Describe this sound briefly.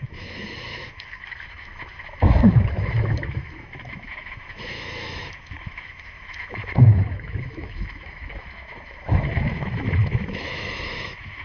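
A diver breathing underwater through a regulator.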